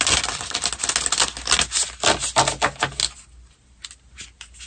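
A tarot deck being shuffled by hand: a quick run of soft card clicks and flicks for about three seconds, thinning to a few scattered clicks.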